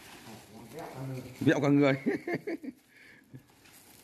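A man speaking briefly in Vietnamese in the middle, with only low background noise before and after.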